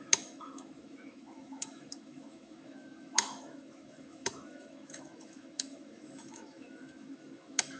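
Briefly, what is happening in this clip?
Lock pick and tension tool working inside a brass challenge-lock cylinder: irregular small metallic clicks and ticks as the pick probes under the warding and sets pins, a few of them sharper than the rest, over a steady low hum.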